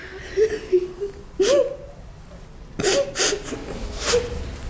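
A woman crying into a handkerchief: a wavering, whimpering cry broken by a few short, sharp sniffs.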